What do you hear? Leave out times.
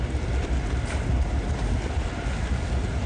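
Wind buffeting the microphone, a gusty low rumble over a steady hiss, by open sea.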